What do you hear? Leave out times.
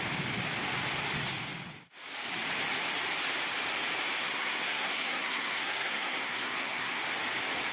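Heavy tropical rain falling in a steady hiss.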